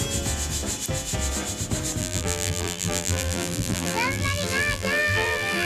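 Green coffee beans rattling and scraping inside a lidded wire-mesh hand roaster shaken back and forth over a charcoal brazier, in a fast, even rhythm: the beans being hand-roasted. About four seconds in, a young child squeals in a high voice that slides up and down.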